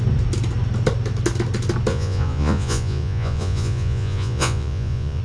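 Irregular light clicks of typing on a laptop keyboard, a few to several a second, over a steady low hum.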